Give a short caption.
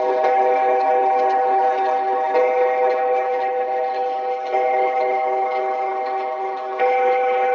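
Kienzle pendulum wall clock ticking softly.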